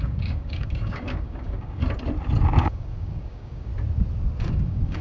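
Metal clicks and scrapes of battery cable clamps being handled and fitted onto a car battery's terminals, with a scrape about two seconds in, over a steady low rumble.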